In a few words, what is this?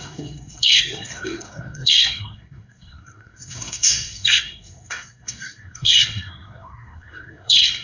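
budgerigar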